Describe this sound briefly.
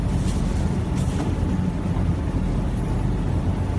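Toilet-tissue production line machinery running: a steady mechanical din of rollers and conveyors.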